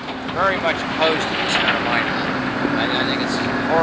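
Indistinct voices talking, over a steady low engine hum from machinery running at the mine.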